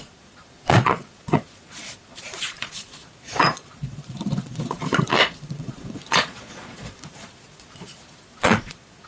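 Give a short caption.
Steel stitching irons struck to punch stitch marks into veg-tan leather on a wooden bench.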